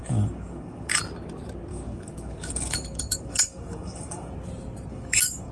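Brass lid of a Zippo lighter being flipped open and snapped shut. A few sharp metallic clicks and clinks come about a second or two apart, the loudest a little past halfway.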